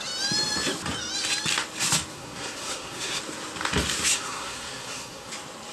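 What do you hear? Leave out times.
Young kitten meowing repeatedly in high, wavering calls, begging for food.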